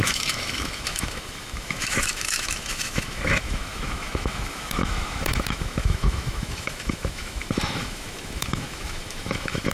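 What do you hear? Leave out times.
Irregular sharp clicks and knocks of hands working with pliers, tackle and a small bluefish being unhooked, with a sleeve brushing close to the camera, over a steady background hiss.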